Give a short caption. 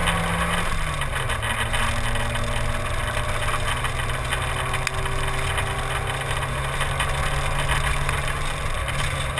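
Simca 1000 rally car's rear-mounted four-cylinder engine running with the car standing still.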